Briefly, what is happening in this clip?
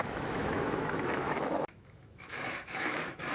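Skateboard wheels rolling on concrete and asphalt, broken by sharp pops and clacks as the board is popped and landed in tricks.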